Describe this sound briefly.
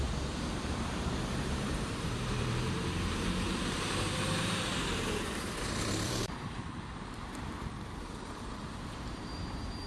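Diesel single-deck buses pulling away from a bus stop and passing, with the engine rumbling and general street traffic around them. The sound changes abruptly a few times.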